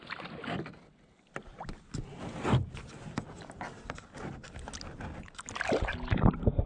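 Lake water splashing and sloshing around a hand as a largemouth bass is lowered in and released beside the canoe. About six seconds in, the sound turns to a louder muffled rumbling as the microphone goes under the water.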